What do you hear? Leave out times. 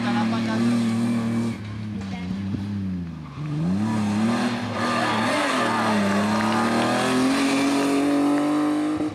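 Rally cars on a tarmac stage passing one after another, engines revving high and dropping again and again through gear changes as they brake into and accelerate out of tight bends.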